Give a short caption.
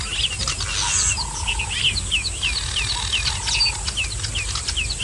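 Night chorus of small animals: rapid, repeated short chirping calls over a steady high-pitched insect drone.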